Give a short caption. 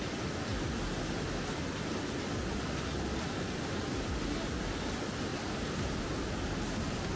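Waterfall rushing close by: a steady, even roar of falling water.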